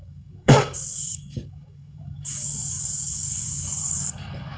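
A sharp click, then the CNC simulator's machine-motion sound: a high hiss that runs briefly, stops, and runs again for about two seconds while the simulated Sinumerik 808D lathe's axes travel to their reference points. A steady low hum runs underneath.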